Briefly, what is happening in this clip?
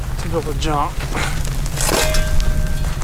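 Steel shovel striking and scraping hard, rocky desert ground.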